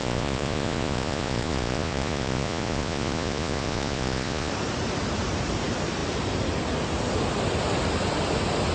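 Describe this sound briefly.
Steady rushing of river water spilling over a low weir and small cascades.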